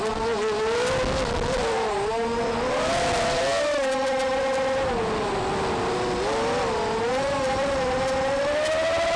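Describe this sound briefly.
Brushless motors and propellers of a ZMR250 racing quadcopter (T-Motor 1806 2300KV) whining, their pitch swooping up and down with the throttle in flight, with wind rushing over the onboard camera's microphone.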